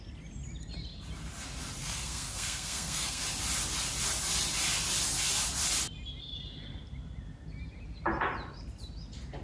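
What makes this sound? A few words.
pad rubbing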